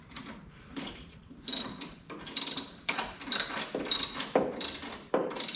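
Hand ratchet with a 13 mm socket clicking in short strokes, about two a second, as a bolt in the engine bay is turned, with light metallic clinks.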